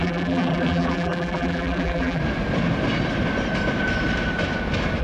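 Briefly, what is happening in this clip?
Passenger coaches of a departing train rolling over curved track and points, their wheels clicking irregularly over rail joints and switches.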